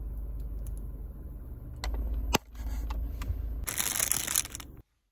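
A low steady rumble inside a car, with a sharp click about two and a half seconds in, then the plastic bag of a snack crinkling in the hand for about a second. The sound cuts off abruptly near the end.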